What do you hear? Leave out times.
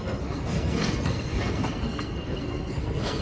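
R160A-2 subway train running in over elevated steel track: a loud, steady rumble with wheels clicking over the rail joints as the cars pass.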